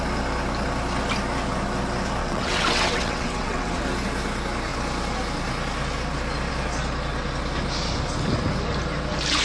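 City bus running, heard from inside the cabin: a steady low engine drone, with a short burst of hiss about two and a half seconds in and another at the end.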